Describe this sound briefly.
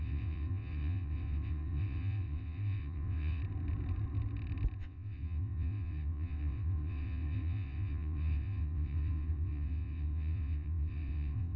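Wind rumbling steadily on the microphone of an action camera on a moving bicycle.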